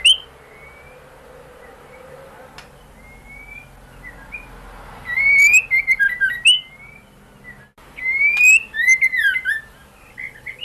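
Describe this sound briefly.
Female white-rumped shama (murai batu) calling to a male.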